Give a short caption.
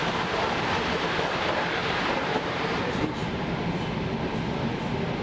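Steady running noise of a moving electric train heard from inside the carriage: wheels rolling on the rails with a continuous rumble.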